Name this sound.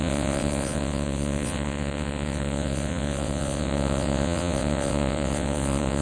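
riding mower engine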